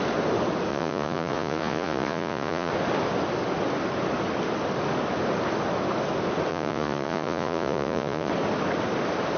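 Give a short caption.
The Ursul, a fast mountain river, rushing in one steady, unbroken sound of moving water.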